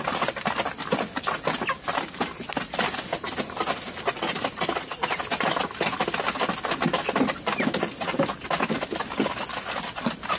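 A flock of chickens pecking feed from feeder trays: a dense, irregular tapping of beaks on the trays.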